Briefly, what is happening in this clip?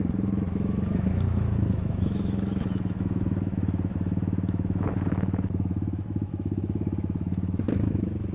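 Kawasaki KLX dirt bike's single-cylinder four-stroke engine running at low, steady revs as the bike rolls down a steep, rutted dirt trail.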